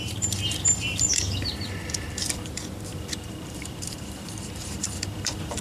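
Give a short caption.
A few small metallic clicks and scrapes of a screwdriver tightening hose clamps on the rubber fuel lines of an electric fuel pump, with birds chirping faintly in the background.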